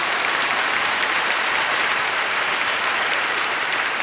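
Crowd applause, a dense steady clatter of many hands clapping, easing off near the end.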